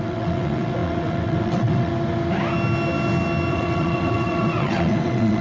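Veterinary X-ray equipment running with a steady hum. About two seconds in, a motor whirs up in pitch, holds steady for about two seconds, then winds back down.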